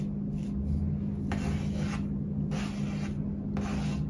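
Spatula spreading a thin crumb coat of whipped cream over a cake: soft repeated scraping strokes, about one a second and clearer after the first second and a half, over a steady low hum.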